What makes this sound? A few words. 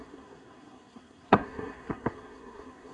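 fireworks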